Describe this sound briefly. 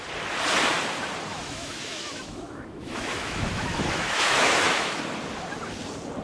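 Small waves breaking and washing up onto a pebbly beach.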